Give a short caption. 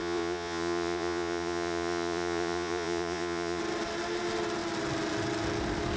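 Motors and propellers of a Porket Racer 240 quadcopter, with RCX brushless motors, whining steadily as heard from its onboard camera.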